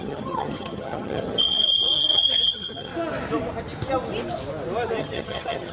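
A referee's whistle: one steady, shrill blast lasting about a second, starting a little over one and a half seconds in, signalling the kick-off from the centre spot.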